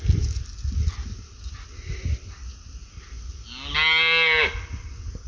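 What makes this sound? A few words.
cow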